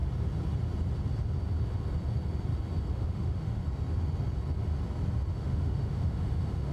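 Airbus A320 full flight simulator playing the steady low rumble of the airliner on its landing roll along the runway, with a faint, steady high whine over it.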